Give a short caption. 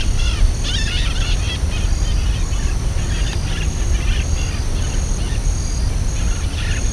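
Marsh ambience.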